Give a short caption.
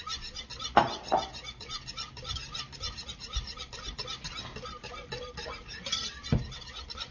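Whisk stirring instant gravy in a saucepan, scraping and clinking against the pan in a quick, even rhythm.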